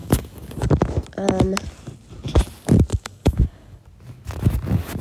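Fingers tapping on an iPad's touchscreen: an irregular run of sharp little clicks, with a short hummed "mm" from the person about one and a half seconds in.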